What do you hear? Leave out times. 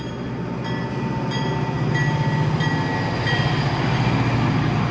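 N scale model freight train running past.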